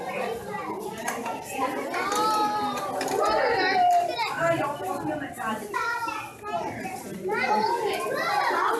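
Young children's voices chattering and calling out over one another, with one louder high-pitched call about halfway through.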